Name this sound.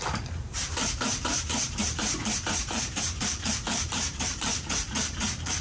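spray bottle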